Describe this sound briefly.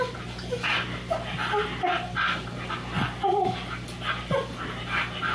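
Rough Collie puppy making many short, high whines during rough play, with rustling of fur and couch cushions between them.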